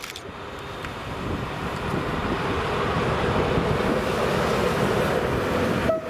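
ST48 diesel locomotive running light past at close range: the engine and wheel-on-rail noise swells and then holds, with a few rail-joint clicks at the start. A brief high-pitched tone sounds about five and a half seconds in.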